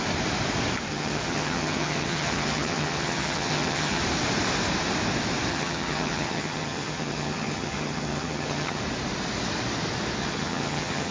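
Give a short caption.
Ocean surf washing onto a sandy beach: a steady rushing noise, with wind buffeting the microphone.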